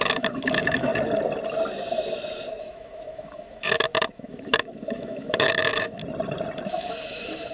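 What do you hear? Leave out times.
Scuba diver breathing through a regulator underwater, heard through the camera housing.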